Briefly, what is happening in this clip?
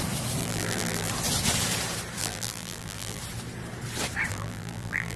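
Shepherd dogs and Renascence Bulldogge puppies roughhousing in dry fallen leaves: paws scuffling and leaves rustling and crunching.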